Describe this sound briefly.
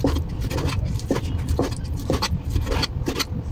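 Cleaver chopping raw chicken breast on a bamboo cutting board.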